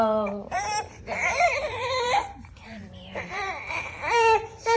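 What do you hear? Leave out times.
A five-month-old baby fussing and crying in several short high-pitched bursts that bend and slide in pitch.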